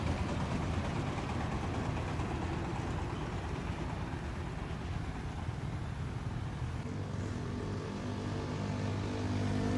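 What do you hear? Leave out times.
Road traffic: a steady low engine rumble.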